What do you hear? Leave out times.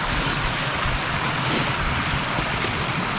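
Steady rush of a flowing stream.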